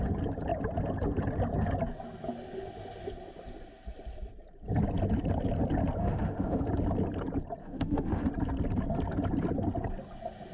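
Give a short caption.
Scuba diver breathing through a regulator underwater.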